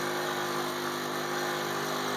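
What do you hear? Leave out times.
A 50cc ATV engine running at high, steady revs during a chained burnout, held against the rev limiter.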